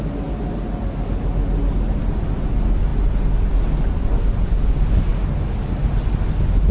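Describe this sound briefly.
Strong wind buffeting the microphone, a heavy gusting rumble over a steady rush of sea and ship noise.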